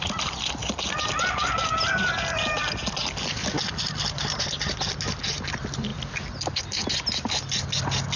Soundscapes > Nature
Charlie Chaplin the baby sheep sucking bottle